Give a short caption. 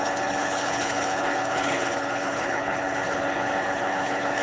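Wood lathe running with a steady motor hum while a hand-held gouge cuts the spinning wooden mortar blank, adding an irregular scraping hiss of shavings coming off.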